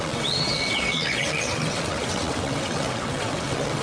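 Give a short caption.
Birds chirping in short calls over a steady rush of running water.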